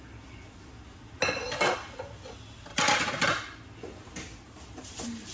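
Metal utensil knocking and clinking against a dish: two pairs of sharp, ringing clinks about one and two and a half seconds in, then a few lighter taps.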